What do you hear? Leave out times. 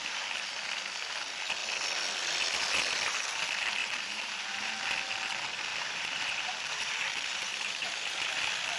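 Toy train running on plastic track with a camera riding on it: a steady, loud whirr and rapid rattle of the small motor, gears and wheels.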